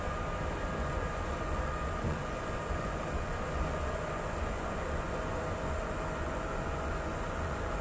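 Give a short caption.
EN57 electric multiple unit's motor car running at speed, heard from inside the carriage: a steady rumble of wheels on rail with the whine of the traction motors and gearing.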